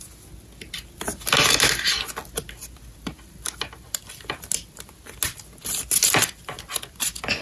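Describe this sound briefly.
Clear plastic card sleeve crinkling and rustling as a trading card is handled, with small scattered clicks.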